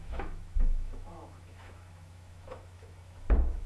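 A wooden interior door being opened and then shut with a loud thud about three and a half seconds in, with a softer thump about a second in.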